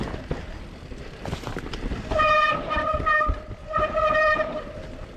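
Mountain bike disc brakes squealing in two steady, flat-pitched squeals of about a second each, starting about two seconds in, over the rattle and rumble of the bike's tyres running down a rough trail.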